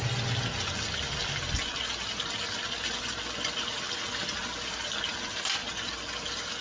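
Chicken adobo simmering in its sauce in a frying pan, a steady crackle of bubbling and sizzling. A low hum stops abruptly about one and a half seconds in, and a single sharp click comes near the end.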